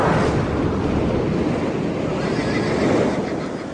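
Horses whinnying over a dense rumbling noise, fading toward the end.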